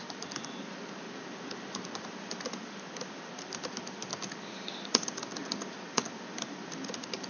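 Computer keyboard typing in short irregular bursts of key clicks with pauses between, two harder key strikes standing out about five and six seconds in, over a faint steady hiss.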